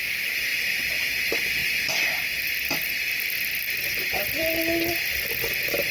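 Manual toothbrush scrubbing teeth over a steady hiss, with two sharp knocks about one and a half and two and a half seconds in and a brief hummed note near the end.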